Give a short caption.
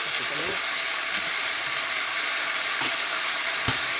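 Strips of pork sizzling steadily in sauce in a nonstick wok while being stirred with chopsticks, with sharp taps now and then as the chopsticks knock the pan.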